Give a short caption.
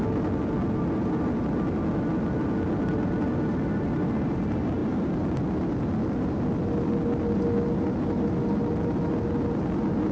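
Steady cabin noise of a jet airliner rolling on the ground after landing, heard from inside the cabin: a loud, even engine and airflow rumble with a steady hum running through it.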